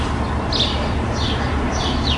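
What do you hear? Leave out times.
Bombardier CL-415 water bomber's two turboprop engines running as it skims the water scooping a load, fading steadily as it moves away.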